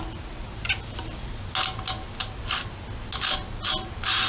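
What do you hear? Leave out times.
Plastic clicks, taps and scrapes as a Pops-A-Dent paintless dent puller's plastic bridge is handled and set over the pull tab glued to the motorcycle's fuel tank: a scatter of short, sharp sounds.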